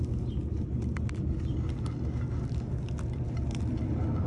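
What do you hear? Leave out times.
Dried soapy gym chalk being crushed and crumbled by hand, with soft scattered crunches and crackles as chunks break and crumbs fall onto the pile. A steady low rumble runs underneath.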